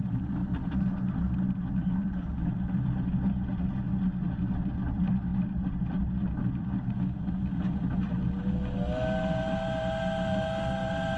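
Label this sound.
steam locomotive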